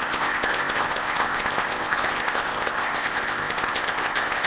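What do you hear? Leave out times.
Audience applauding steadily.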